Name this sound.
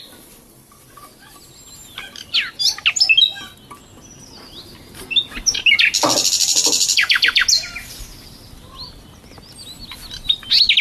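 songbird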